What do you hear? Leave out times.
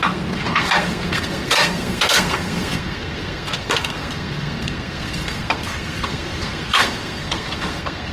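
Scattered sharp metal clicks and clanks, about a dozen in all.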